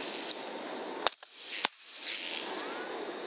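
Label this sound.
rifle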